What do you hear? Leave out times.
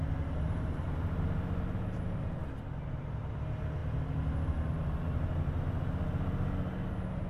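Road train's diesel engine running on the move, with heavy road and tyre noise, heard from a camera mounted outside the truck.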